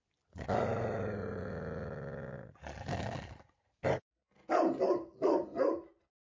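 A dog growling in one long snarl, then a shorter rough growl and a quick run of about five sharp barks near the end.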